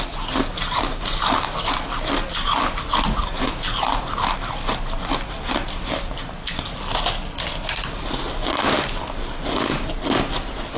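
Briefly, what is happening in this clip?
Crunching and chewing of compacted shaved ice being bitten off in chunks: a steady run of small crackling crunches.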